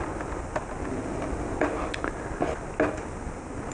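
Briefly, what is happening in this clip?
Irregular clicks and taps of a laptop being worked by hand, about a dozen sharp ones spread unevenly through the stretch, over faint room noise.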